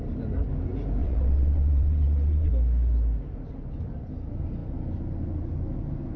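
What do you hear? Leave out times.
Inside a moving London double-decker bus: the engine and road noise make a steady low rumble.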